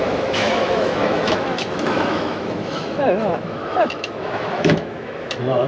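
Background chatter of many people in a large exhibition hall, with a nearby voice briefly about three seconds in and a couple of sharp knocks near the end.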